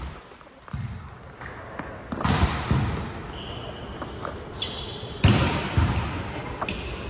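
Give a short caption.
Indoor volleyball play: several sharp ball hits and thuds spread through the rally, with short high-pitched sneaker squeaks on the court floor between them.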